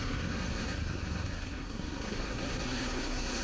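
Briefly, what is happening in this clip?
2003 Yamaha Grizzly 660 ATV's single-cylinder four-stroke engine running under way.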